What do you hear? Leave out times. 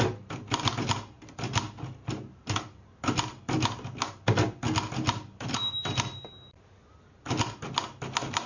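Manual typewriter typing in fast runs of clacking keystrokes.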